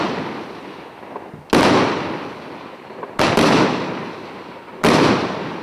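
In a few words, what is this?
firework cake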